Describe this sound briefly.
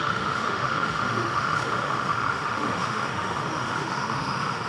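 Sound-fitted OO gauge model diesel locomotive running steadily with an even engine hum as it hauls a rake of loaded coal hopper wagons.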